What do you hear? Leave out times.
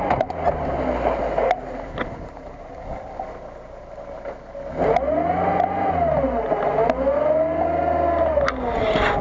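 Lada Niva 4x4 engine revving under load.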